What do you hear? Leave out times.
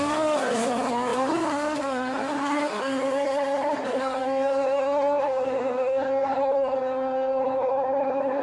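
Two naturally aspirated Suzuki Hayabusa inline-four drag bikes held at steady revs on the line.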